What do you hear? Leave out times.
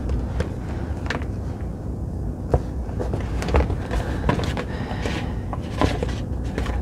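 Sticker sheets and paper being handled: scattered soft rustles, crinkles and light taps as a sticker is peeled off its backing and sheets are leafed through.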